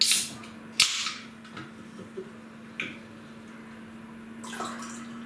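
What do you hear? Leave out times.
A drinks can and glass handled at a kitchen counter: a series of sharp clicks and knocks.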